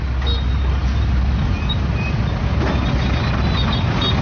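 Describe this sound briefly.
Shibaura V52 compact tractor's diesel engine running steadily with the throttle raised, a deep even drone.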